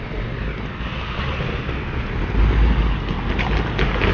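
Wind buffeting the microphone in gusts, strongest about halfway through, over a hiss of road traffic that grows louder.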